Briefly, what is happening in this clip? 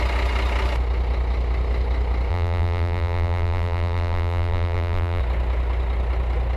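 Scania 124L 400 truck's straight-six diesel engine idling steadily with a deep, even drone.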